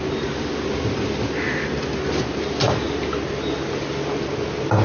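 Knife prying coconut meat out of a broken coconut shell. A few sharp clicks and knocks of the blade against the shell come at the start and just before three seconds in, and the loudest pair comes near the end, over a steady low hum.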